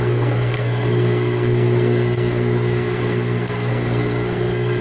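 Industrial sewing machine's electric motor humming steadily while the needle is not stitching, with a few light clicks from the fabric being handled and a sharper click about five seconds in.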